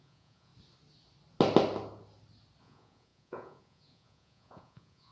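Hand-mixing kitchen knocks: one sharp knock that rings briefly a little under one and a half seconds in, then a few fainter clicks, as a spoon stirs flour and eggs in a glass bowl and a plastic bowl is put down on a stone counter.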